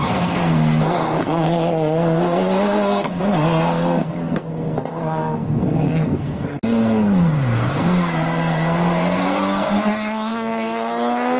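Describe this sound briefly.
Hillclimb race car engine accelerating hard, its pitch climbing and dropping back at each gear change.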